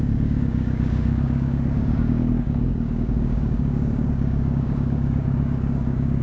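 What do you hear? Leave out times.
Suzuki GSX-R1000 inline-four motorcycle engine running at a steady low note.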